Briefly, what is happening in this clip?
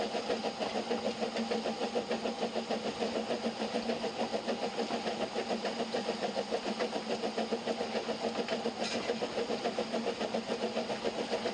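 Narrow-gauge Double Fairlie steam locomotive no. 12 "David Lloyd George" working steadily at speed, its exhaust beating in a rapid, even rhythm together with the run of the train's wheels on the rails, heard from the carriage just behind the engine. A few faint clicks stand out now and then.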